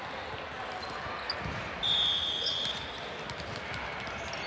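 Volleyball play: thumps of the ball and feet over a haze of chatter, with a referee's whistle blown once for about a second, about two seconds in.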